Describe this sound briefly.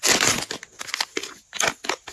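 Clear plastic piping bags filled with slime crinkling and rustling as they are handled, in short irregular bursts.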